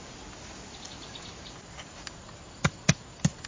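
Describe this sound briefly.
A steady high insect drone runs throughout, under sharp taps and scrapes of a trowel and bricks being worked into wet cement mortar.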